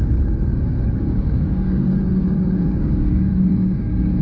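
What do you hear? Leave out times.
Airbus A350-900 heard from inside the cabin during takeoff: its Rolls-Royce Trent XWB engines at takeoff power with the rumble of the takeoff roll, a loud steady drone that carries on through liftoff into the climb.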